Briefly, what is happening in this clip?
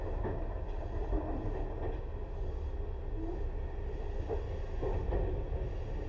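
Tobu 6050 series electric train motor car running on the line: a steady rumble of wheels on rail and traction motor.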